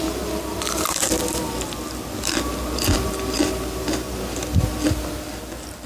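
Crisp deep-fried martabak telur pastry crackling and crunching as it is broken open by hand: a cluster of crunches about half a second in, then a few single crunches spread over the next few seconds.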